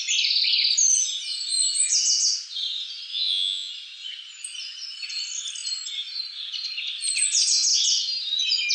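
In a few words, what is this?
birds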